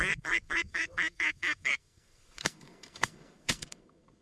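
A rapid run of about eight duck quacks, some four a second, followed by a few sharp clicks or knocks.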